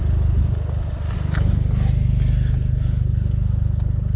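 Alfa Romeo 159 TBi's turbocharged 1.75-litre four-cylinder petrol engine idling steadily through a full custom exhaust, with a low, evenly pulsing exhaust note.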